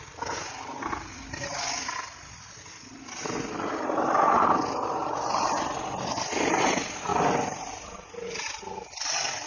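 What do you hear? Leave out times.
Dry banana leaves and plastic sacks rustling and crumpling in irregular bursts as the leaves are stuffed into the sacks. The audio is slowed down, so the rustling sounds drawn out and deep.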